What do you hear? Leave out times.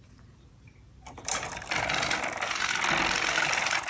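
Motorized spinning cat toy whirring and clattering as its wire arm turns.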